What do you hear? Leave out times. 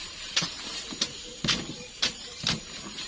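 Machete chopping into the base and corm of a giant swamp taro (palawan) plant to harvest it: irregular sharp chops, with the big leaves and stalks rustling a couple of times.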